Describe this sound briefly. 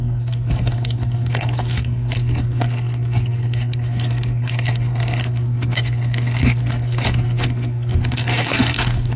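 Cardboard mystery-toy canister being pried and torn open by hand.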